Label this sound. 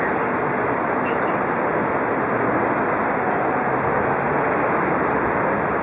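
ambient noise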